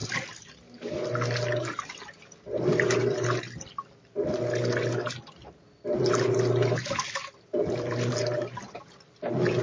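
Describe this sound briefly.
Electrolux LAC 12 top-loading washing machine agitating: the agitator motor hums in alternating strokes as the water and clothes slosh in the tub.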